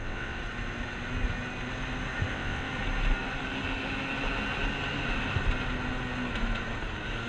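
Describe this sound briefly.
Dirt bike engine running at steady riding speed, its note wavering slightly with throttle, with wind rumbling on the microphone.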